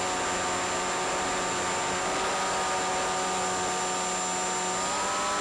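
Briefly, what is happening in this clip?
Electric motor and propeller of an FPV flying-wing model plane whining under power over a steady hiss.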